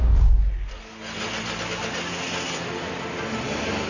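A deep rumble for about the first second, cutting off sharply, then steady street noise with a car engine running.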